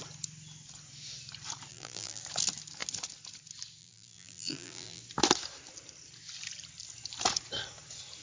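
Live fish slapping and thrashing in a plastic bucket and in shallow water: several sharp slaps and splashes, spaced out and irregular.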